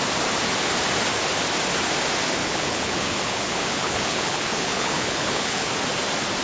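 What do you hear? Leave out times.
Waterfall rushing down a rocky cascade.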